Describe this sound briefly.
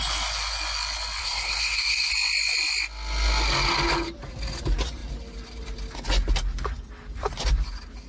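Bowl gouge cutting the outside of a wooden bowl spinning on a Laguna 1836 wood lathe, with the lathe running underneath. A bowl steady is fitted against the bowl to damp the chatter from a slightly warped spindle. The cutting comes in several short stretches that start and stop abruptly, and a thin high whine runs through the later ones.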